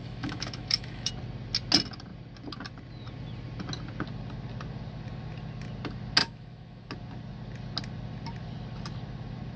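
Scattered clicks and taps of a camper's plastic-and-metal door latch and handle being fitted back onto the door and pressed into place, over a steady low hum.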